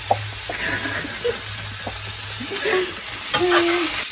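Chopped vegetables (onion and broccoli) sautéing in oil in a pan, sizzling as they are stirred, with several knocks of the utensil against the pan in the first half second. About three and a half seconds in there is a sharp scrape followed by a short pitched tone.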